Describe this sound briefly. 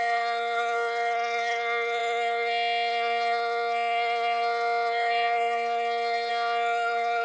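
ACA SuperBanshee civil-defense siren sounding a loud, steady blast: a held chord of several tones with no rise or fall in pitch.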